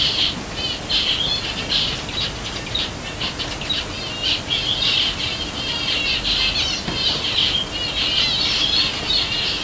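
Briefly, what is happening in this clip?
Zebra finches chirping: repeated bursts of short, quick chirps, with scattered sharp clicks.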